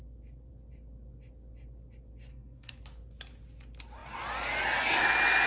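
A Revlon hair-dryer brush switched on about four seconds in: its motor winds up with a rising whine, then it blows loudly and steadily. Before it come a few faint clicks.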